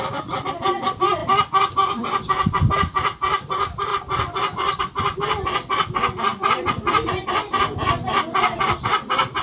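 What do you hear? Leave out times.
Chickens clucking.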